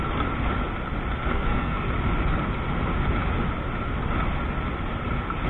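Steady thunderstorm noise heard from inside a car: an even rushing hiss over a low rumble, with no distinct thunderclap.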